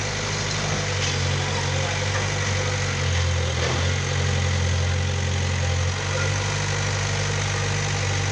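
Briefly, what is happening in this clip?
Kobelco mini excavator's diesel engine running steadily with a deep, even hum.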